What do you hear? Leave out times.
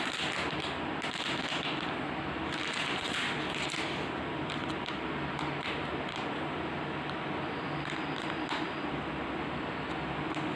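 Plastic wrapper of a sanitary napkin packet crinkling as it is handled and turned over.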